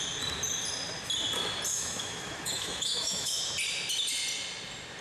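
Basketball game on an indoor court: sneakers squeaking on the floor in many short, high-pitched chirps, with the ball bouncing.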